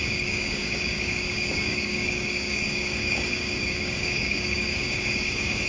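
Steady room tone of a large hall: an even low rumble with a faint, steady high-pitched whine and hum, and no distinct events.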